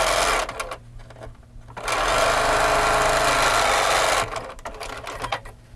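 Bernina B 770 Quilters Edition sewing machine stitching a seam in two runs: a short one of about a second, then, after a pause, a longer one of about two seconds.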